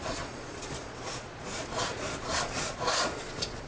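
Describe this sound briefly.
Bone guitar nut being sanded by hand on sandpaper taped flat to the bench.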